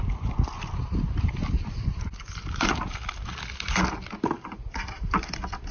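A plastic ride-on toy tractor being pulled out of its cardboard box: scattered knocks and cardboard rustles, a few sharp ones in the second half, over a low steady rumble.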